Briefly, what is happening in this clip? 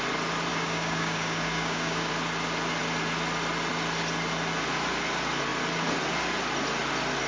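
A Kubota tractor's diesel engine idles with a steady hum.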